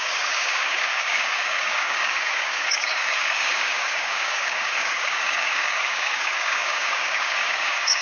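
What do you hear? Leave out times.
River water rushing over rocks in a steady hiss, with a few short bird chirps now and then.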